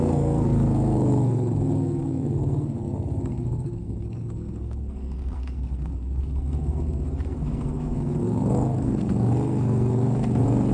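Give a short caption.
Mud-bog truck engine revving hard under heavy load as it churns through a mud pit, its pitch swinging up and down.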